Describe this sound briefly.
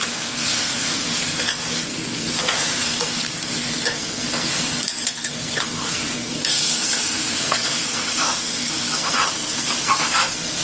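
Pork belly slices and yakisoba noodles sizzling on a hot flat-top griddle.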